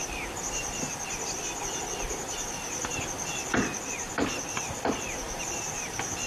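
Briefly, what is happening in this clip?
Insect chorus: a steady, high, pulsing trill. Sharp knocks or clicks come at irregular intervals.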